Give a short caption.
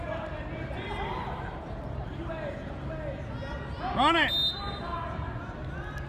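Crowd noise in a school gymnasium: many voices talking and calling out.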